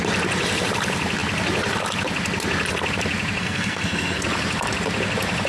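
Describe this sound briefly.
Water poured from a jug into a cooking pot, over a steady background noise.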